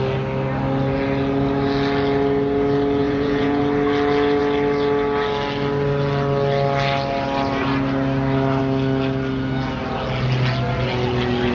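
Extra 300 aerobatic plane's propeller and six-cylinder Lycoming engine droning steadily overhead, the pitch shifting several times as it manoeuvres.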